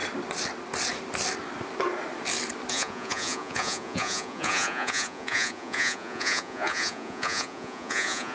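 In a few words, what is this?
hand tool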